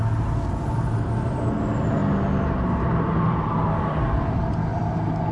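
Road traffic passing close by: a steady, loud drone of car and truck engines and tyres, with engine notes slowly rising and falling.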